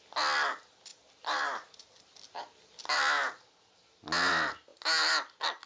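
A young crow giving loud, harsh caws, about six in a row, each around half a second long. These are the begging calls of a fledgling that cannot yet feed itself, made while it is given water from a spray bottle.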